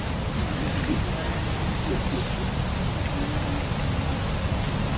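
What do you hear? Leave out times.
Outdoor ambience.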